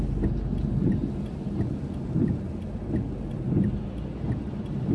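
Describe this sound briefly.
Car cabin noise while driving.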